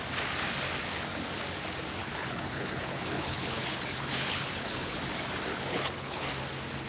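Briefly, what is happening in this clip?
A boat's engine running steadily as a low hum, under rushing water and wind buffeting the microphone.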